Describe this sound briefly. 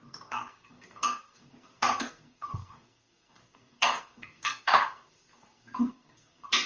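Irregular small clicks and knocks of hands and tools working the wiring at a blue plastic old-work electrical box.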